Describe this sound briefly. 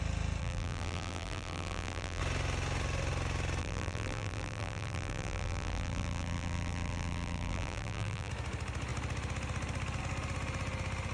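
Homemade mini tractor's engine chugging under load through an open upright exhaust as it pulls a trolley heavy with sacks, a fast, even run of knocks from the firing strokes.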